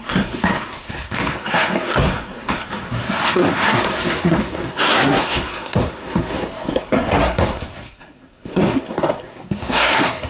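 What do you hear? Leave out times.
Cardboard box being handled and opened: scraping and rustling of cardboard, broken by sharp knocks and clicks as a hard plastic tool case is slid out and set on a wooden surface.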